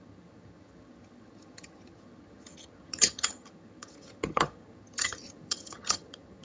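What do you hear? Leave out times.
Metal parts of an Abu Garcia Ambassadeur 5500C baitcasting reel and small stainless parts cups clinking and tapping as they are handled and set down on a wooden table.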